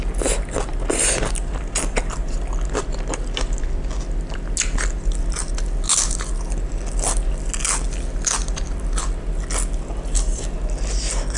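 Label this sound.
chewing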